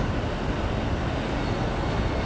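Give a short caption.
An E231-series electric commuter train pulling into a station platform.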